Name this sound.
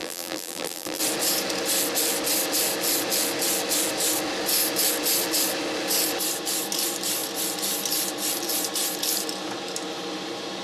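spray paint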